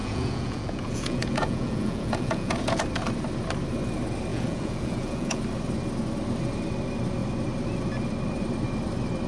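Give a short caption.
Steady low hum of an attic air handler's blower running, with scattered clicks and rattles of hand tools being handled in a tool bag.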